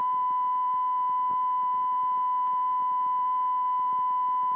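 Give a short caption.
Continuous 1 kHz television test tone, held at one steady pitch without a break, over faint hiss.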